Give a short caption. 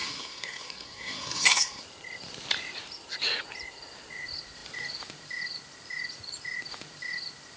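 Chirping insects, with two evenly repeating chirp trains at different pitches, the higher one faster, going steadily throughout.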